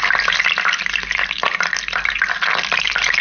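Hot vegetable oil crackling and spitting in a wok while it is spooned out into a bowl. A dense, steady crackle of fine pops.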